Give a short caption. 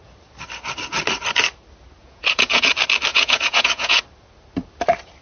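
Hatchet chopping into a log on a stump.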